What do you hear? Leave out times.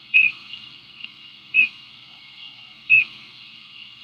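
A bird giving short, high chirping calls.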